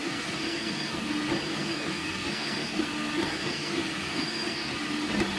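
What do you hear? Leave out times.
JGAURORA Z-603S desktop FDM 3D printer running a print: the stepper motors whir in held tones that shift in pitch as the print head moves, over the steady hiss of its cooling fans.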